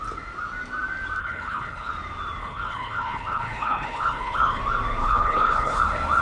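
Emergency vehicle siren, faint and growing louder. One tone wails slowly up and down over about five seconds, while a second tone pulses about three times a second.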